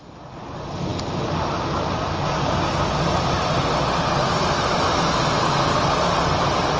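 Airbus A321 jet engines at low taxi power as the airliner taxis close by: a steady rushing rumble. The sound cuts out sharply just after the start and swells back over about a second and a half.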